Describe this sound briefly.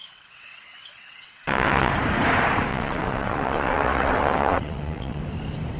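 Crickets chirping in a steady, even rhythm at a high pitch.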